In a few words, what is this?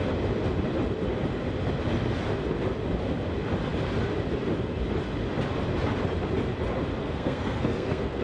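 freight train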